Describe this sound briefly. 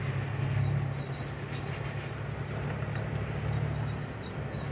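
Vehicle engine running steadily while driving, a low even drone.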